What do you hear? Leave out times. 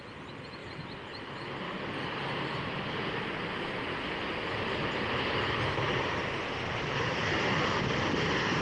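Jet airliner's engines landing and rolling out on the runway.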